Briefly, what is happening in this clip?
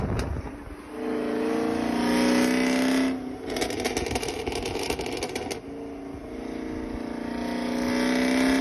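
Chevrolet Camaro SS's 6.2-litre V8 through catless long-tube headers, an X-pipe and a dual-mode exhaust with the valves open, revving and pulling away in several long rising sweeps.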